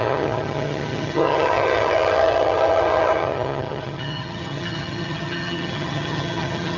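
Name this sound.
freight train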